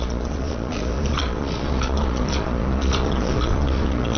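Close-miked chewing of a mouthful of White Castle slider, with soft wet mouth clicks scattered throughout, over a steady low hum.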